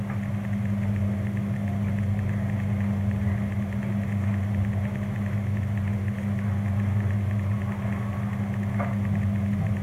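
Steady low mechanical hum running unchanged, with a faint click about nine seconds in.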